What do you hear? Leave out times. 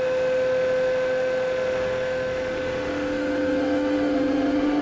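Loud, continuous drone of overlapping held tones.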